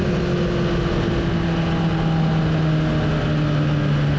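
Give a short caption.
Sport motorcycle engine, heard from on the bike, running steadily at low revs at a slow pace, with wind rushing past.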